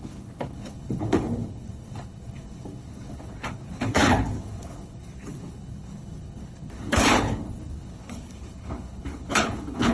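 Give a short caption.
Sheet-metal knocks and clunks as the GE dryer's cabinet and top panel are handled: several sharp knocks.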